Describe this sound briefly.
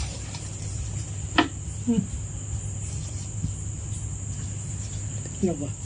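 Crickets trilling steadily in a high, even tone, with a few brief short voice sounds and a couple of sharp knocks over it.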